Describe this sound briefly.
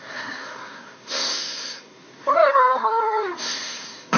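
A domestic cat hissing again and again.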